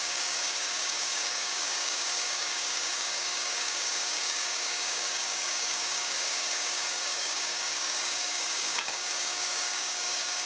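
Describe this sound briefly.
Router in a router table running and cutting a rebate along a wooden strip as it is fed along the fence, with a dust extractor running steadily.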